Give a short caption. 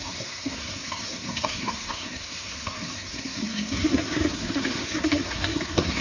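Dishes being washed by hand: a kitchen tap runs steadily into the sink, with scattered clinks and knocks of crockery.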